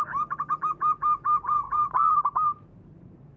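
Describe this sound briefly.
Zebra dove (perkutut), a small-voiced local bird, cooing in repeated bouts of quick staccato notes.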